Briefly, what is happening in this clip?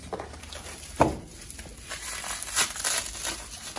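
Bubble wrap crinkling and rustling as it is handled and pulled out of a cardboard box.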